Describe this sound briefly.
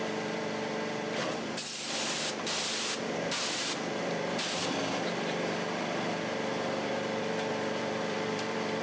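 Pressure washer running steadily.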